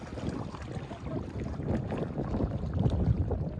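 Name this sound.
wind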